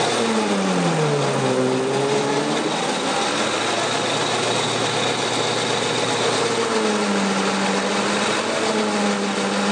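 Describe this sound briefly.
Tractor-driven fodder chopper running flat out on green maize: a steady high whine from the cutter head over the tractor engine's drone.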